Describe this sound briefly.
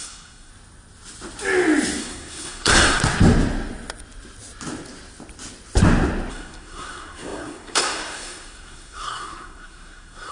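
A 125 kg strongman dumbbell being pressed overhead and dropped.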